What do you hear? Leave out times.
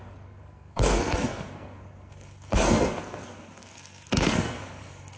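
Consumer fireworks.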